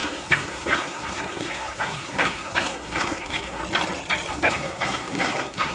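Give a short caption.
A cow being milked by hand.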